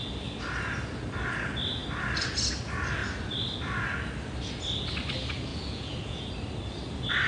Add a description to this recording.
Active birds' life in that fine day. Birds are screaming, talking, flying and walking around. Many voices of various birds. Recorded with Zoom H2n 2ch surround mode